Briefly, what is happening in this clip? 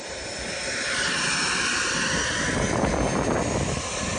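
Small gas turbine of a radio-controlled F-16 model jet whining through its take-off run.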